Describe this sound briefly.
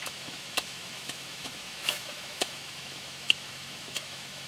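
Eating cooked crab by hand: shells and claws cracked and picked apart, and the meat chewed and sucked, giving a scatter of sharp irregular clicks and crunches.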